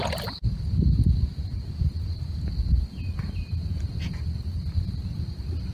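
Low, uneven rumble of wind on the microphone outdoors in a marsh, with a few faint short bird chirps about two and a half seconds in.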